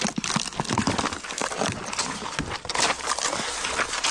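Rustling and crinkling of packaging with scattered knocks and clicks, as a cardboard box of motorcycle parts is opened and the parts inside are handled.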